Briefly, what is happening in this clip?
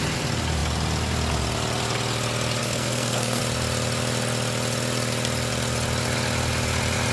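Heavily loaded logging truck's diesel engine running steadily at low speed under its load of logs.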